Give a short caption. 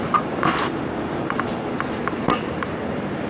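Irregular light clicks and knocks over a steady background hiss.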